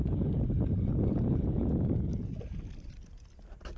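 A loud low rumbling noise that dies away about two and a half seconds in, followed by a single sharp click near the end.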